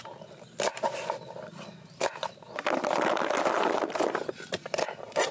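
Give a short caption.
Kitchen knife chopping yardlong beans on a wooden cutting board.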